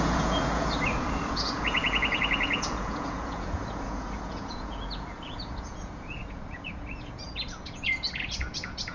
Czerwone Maki, Kraków, Poland - massive and microscopic sense-meaning: nightingale
Day 1 of the autoethnographic, collaborative writing project.
województwo małopolskie, Polska, 18 May 2020